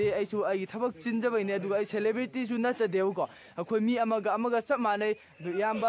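A man talking close to the microphone in a language the recogniser did not catch, with a steady high-pitched insect drone behind him.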